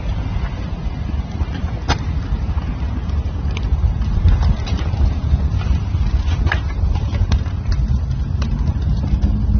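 Irregular sharp crackles and pops from charcoal and newspaper burning in a chimney starter, over a steady low rumble.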